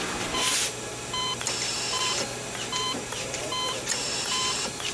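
Hospital patient monitor beeping steadily, a short high beep about every three-quarters of a second, over a faint low hum.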